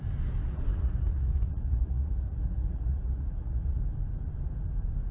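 Car interior noise picked up by a dash camera: a steady low rumble of engine and tyres, starting abruptly, with a faint high-pitched whine throughout.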